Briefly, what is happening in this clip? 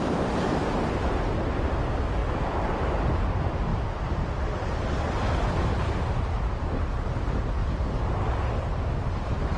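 Sea waves washing against a jetty, with wind blowing across the microphone as a steady low rumble.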